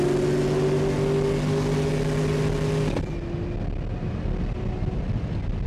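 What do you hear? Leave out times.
Turbocharged 402ci V8 of a Chevy pickup under full throttle, heard from inside the cab, its pitch climbing as it accelerates.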